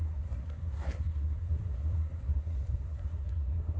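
Steady low rumble of wind over open sea water.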